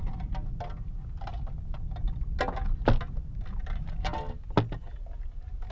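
Clattering and knocking of gear being rummaged and handled in a boat's storage compartment, a string of uneven clicks with a few louder knocks, over a steady low rumble.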